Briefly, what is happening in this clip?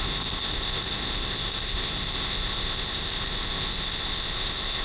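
A 2x2 all-wheel-drive motorcycle's engine running steadily.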